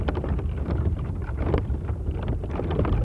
Vyžuonos, Lithuania, dried creeper plant
Contact microphone on hanging dried creeper plant
Utenos apskritis, Lietuva